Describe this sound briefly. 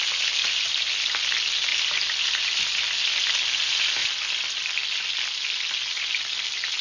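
Marinated chicken pieces frying in hot oil in a kadhai: a steady sizzling hiss full of small crackles. The ladle turns the pieces now and then. The chicken is being part-fried, to about 60%.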